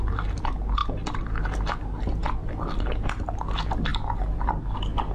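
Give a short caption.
Close-miked biting, crunching and chewing.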